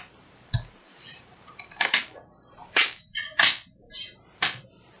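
A string of sharp plastic clicks and knocks, about eight in all, some in quick pairs, as a Dell Inspiron 15 3000 laptop is handled and turned over.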